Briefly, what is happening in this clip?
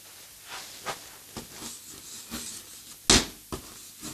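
Chalk writing on a blackboard: a string of faint short taps and scratchy strokes.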